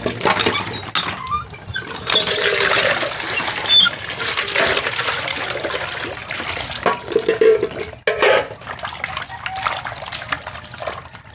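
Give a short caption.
Water running from a pipe into an aluminium pot and splashing as hands wash cut pieces of yellow corn, with sharp knocks of metal and corn against the pot now and then.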